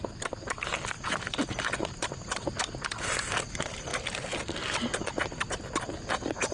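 Someone chewing and lip-smacking on roasted goat meat: an irregular run of mouth clicks and smacks, several a second.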